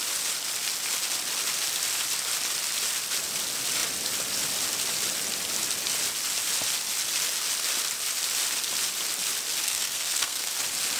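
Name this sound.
surf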